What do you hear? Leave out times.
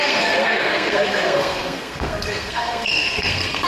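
Busy sports hall during badminton play.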